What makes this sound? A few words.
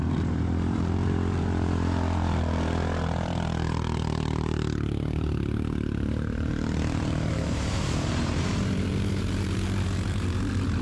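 ATV engine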